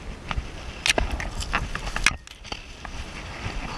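Footsteps through dry scrub, with dry brush and twigs crackling underfoot. A few sharp cracks stand out, the loudest a little past two seconds in.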